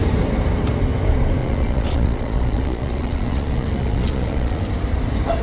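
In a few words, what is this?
traffic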